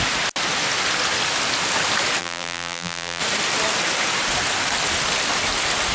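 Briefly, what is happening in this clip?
Steady rushing of the Kyngyrga, a mountain river running over rocks, with a few faint clicks.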